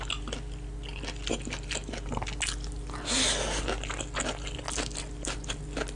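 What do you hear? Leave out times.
Close-miked chewing of braised kimchi rolls wrapped around pork belly: soft, wet mouth clicks and smacks throughout.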